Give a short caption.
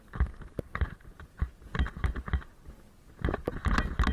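A mountain bike clattering down a rough, rocky trail: bursts of sharp knocks and rattles as the wheels and frame are jolted over rocks.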